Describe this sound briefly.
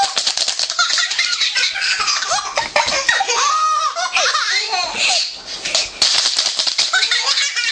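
Baby belly-laughing hard in long runs of rapid, breathy bursts, the pitch rising and falling in squealing peaks.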